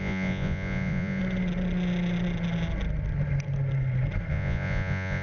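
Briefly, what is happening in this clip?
Racing go-kart engine heard up close from on board, running hard, its pitch dropping several times as the driver comes off the throttle for corners and climbing again as the kart accelerates.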